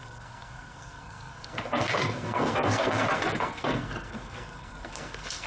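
Hard objects clattering and scraping while a mower and its fuel-draining gear are handled on a workbench, ending in a sharp knock about three and a half seconds in, then a couple of light clicks.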